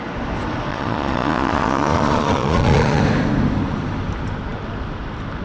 Sound effects > Vehicles
Car 2025-10-27 klo 20.12.58
Finland, Car, Field-recording